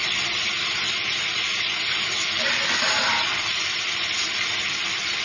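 Steady hiss from a kadhai of water heating on a gas stove to steam the dhokla, with a brief louder rush of noise about two and a half seconds in.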